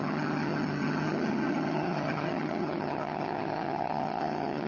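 Petrol-engined vibratory plate compactor running steadily while it compacts a fresh asphalt patch.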